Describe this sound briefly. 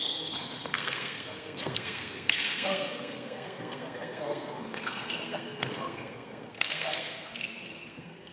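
Chestnut-wood fighting canes striking and clashing again and again in a canne de combat bout, each sharp crack ringing briefly in a large sports hall, with shoes squeaking on the gym floor between hits.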